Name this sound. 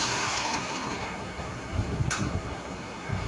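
food processor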